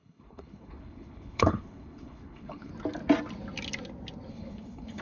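A ladle moving through boiled meat and broth in a large pot: liquid sloshing and dripping, with one sharp knock about one and a half seconds in and a few smaller clicks after.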